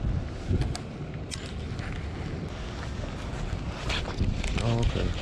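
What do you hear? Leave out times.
Wind rumbling on the microphone, with a few sharp handling clicks.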